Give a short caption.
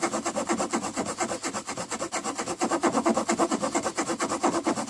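Small folding saw blade of a Victorinox Fieldmaster Swiss Army knife cutting through a wooden 1x6 board in rapid back-and-forth strokes, a steady rasping of teeth in wood without a break.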